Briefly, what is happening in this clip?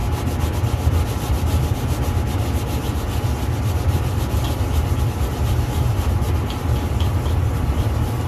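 Plastic camera lens of a first-generation Ring Video Doorbell Pro being rubbed steadily back and forth on fine wet/dry polishing paper, a continuous scratchy sanding sound, sanding out the lens's fogging. A steady low hum runs underneath.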